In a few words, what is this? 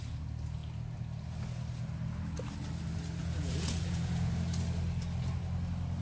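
engine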